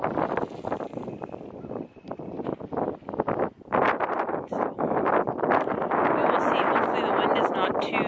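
Strong wind buffeting the microphone in rough gusts, loud and steady through the second half, with a woman's voice talking over it.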